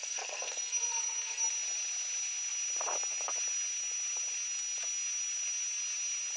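Steady background hiss with a faint, steady high-pitched whine, and a couple of faint light clicks a little over two and a half seconds in as masking tape and a pen are handled.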